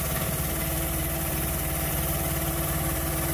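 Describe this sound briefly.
Heavy diesel engine running steadily at a near-idle speed.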